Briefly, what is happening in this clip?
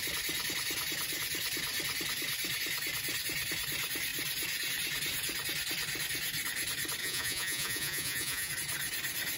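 Sandpaper rubbed by hand back and forth over the steel face of a small anvil, a steady rapid scratchy hiss, taking off surface rust.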